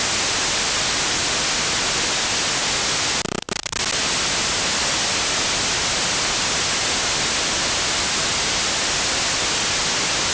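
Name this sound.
static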